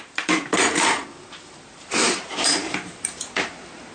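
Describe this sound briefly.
Kitchen scissors cutting thin brass sheet.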